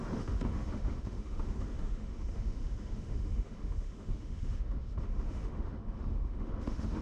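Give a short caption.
Mountain bike riding fast over a dirt trail: steady tyre noise with a constant clatter of small knocks from the bike, and wind buffeting the microphone.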